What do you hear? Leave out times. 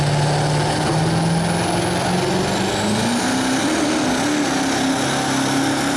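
Chevrolet Duramax diesel engine of a pulling pickup dragging a weight-transfer sled.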